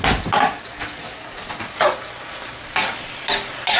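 Wooden spoon stirring minced meat and chopped mushrooms in a wok, with scraping strokes against the pan and a faint sizzle of frying underneath. Two louder knocks come about half a second in.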